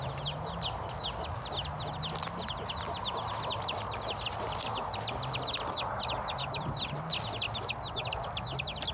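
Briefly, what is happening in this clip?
Chickens clucking while chicks cheep without pause in rapid high peeps, with a few sharp knocks.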